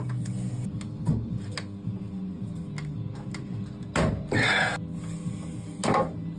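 Hand work on 35 mm cables and tools at an open three-phase distribution board: scattered sharp clicks and knocks, the loudest a knock about four seconds in followed by a brief rasping noise, with another knock near the end. A steady low hum runs underneath.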